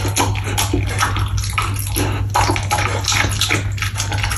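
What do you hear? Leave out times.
Rhodesian Ridgeback eating from a glass bowl with noisy smacking: a steady run of wet chewing and irregular small clicks.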